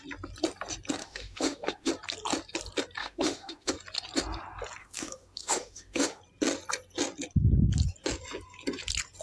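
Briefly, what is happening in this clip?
Close-miked chewing of butter naan dipped in kadhai paneer gravy: dense small clicking mouth sounds, with a few dull low thumps along the way.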